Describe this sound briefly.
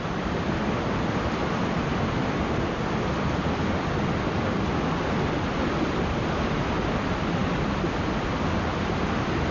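Steady rush of whitewater through river rapids, an even roar that holds without change.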